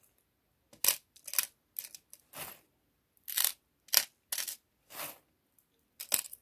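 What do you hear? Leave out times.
Small metal charms clinking and jingling on a mirrored tray as a hand spreads and drops them. The clinks come in irregular clusters of sharp ticks with short pauses between.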